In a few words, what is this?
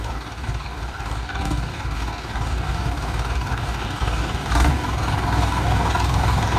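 tractor engine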